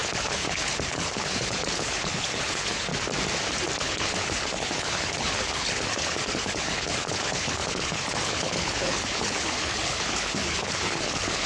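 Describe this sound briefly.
Heavy rain falling steadily, with many close drops hitting sharply and irregularly over an even hiss.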